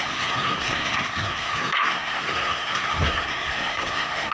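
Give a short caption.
Large knife chopping freshwater eel into pieces on a wooden board.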